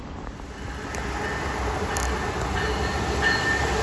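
Brightline passenger train with a Siemens Charger diesel-electric locomotive approaching, its low rumble growing steadily louder. A high-pitched squeal joins in on and off from about two and a half seconds in.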